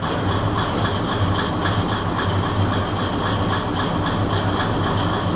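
Kominato Railway KiHa 200-series diesel railcar idling at the platform: a steady low engine hum with an even, rhythmic clatter. A brief pitched tone sounds right at the start.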